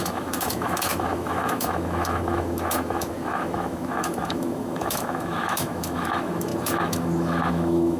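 A 1907 Underwood No. 4 standard typewriter being typed on key by key, its type bars striking in a dozen or so separate clacks, irregularly spaced about a second apart. The owner says the action is slow and the type bars sometimes stick.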